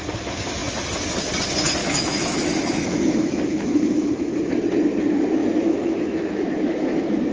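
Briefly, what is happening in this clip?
Steam locomotive 45596 Bahamas, a three-cylinder LMS Jubilee 4-6-0, passing at speed with its train of coaches.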